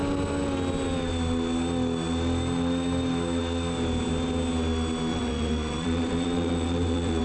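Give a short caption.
The electric motors and propellers of a 1.16 kg quadcopter, heard close up from its onboard camera: a loud, steady buzzing whine whose pitch wavers up and down as the motors change speed to hold the craft steady in the wind.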